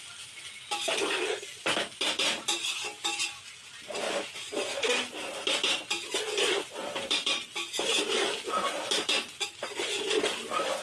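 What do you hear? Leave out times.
A cooking spoon stirring and tossing fried rice with scrambled egg in a large aluminium pot, with irregular scrapes and knocks of the spoon against the metal pot.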